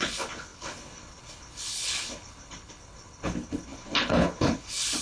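Wooden chuck box top knocking as it is pressed and worked down onto the sides' joints: a few light knocks just after the start, then a cluster of louder knocks about four seconds in.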